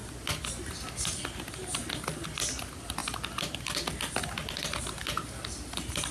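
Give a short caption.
Keys tapped on a computer keyboard: faint, irregular clicks, some in quick runs.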